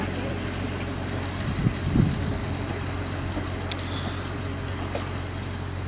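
Narrow-gauge diesel locomotive's engine running steadily as it pulls slowly away along the track, with a couple of faint knocks about two seconds in.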